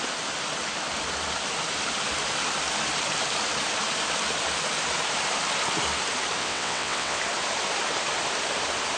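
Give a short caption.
Steady rushing of water: a rocky mountain stream tumbling over boulders below a small waterfall.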